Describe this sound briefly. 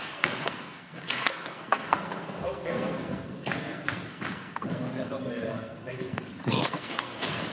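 Hockey stick knocking and scraping on a worn wooden gym floor: a string of irregular thuds and knocks in a large empty hall, with voices and laughter in between.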